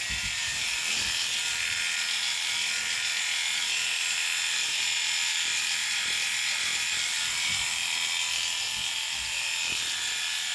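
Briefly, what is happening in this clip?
Cordless electric dog clippers running with a steady buzz, cutting through an Airedale terrier's wiry coat. A few light knocks are heard along the way.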